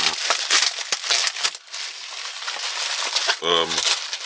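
Plastic bubble wrap crinkling and crackling as it is squeezed and picked at by hand, with many small sharp crackles. A short vocal grunt comes about three and a half seconds in.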